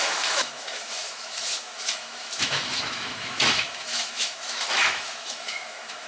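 A quiet room with a few light knocks and bumps of things being handled, the sharpest about three and a half seconds in and a softer one a second later.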